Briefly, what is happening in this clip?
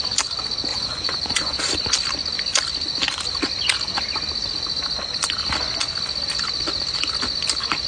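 Close, wet chewing and lip-smacking clicks from eating a soft, glutinous cake, coming irregularly.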